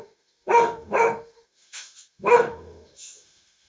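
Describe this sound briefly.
A dog barking: short barks at a steady pitch, coming in runs of one to four with brief pauses between the runs.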